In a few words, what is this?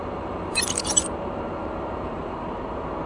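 engine room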